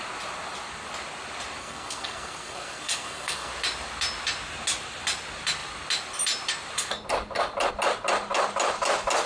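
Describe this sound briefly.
Hammer blows ringing on metal at a blacksmith's anvil.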